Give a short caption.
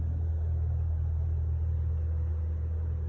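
Stock Cadillac CTS-V's supercharged 6.2-litre V8 idling steadily through its factory exhaust, a low even rumble with no revving.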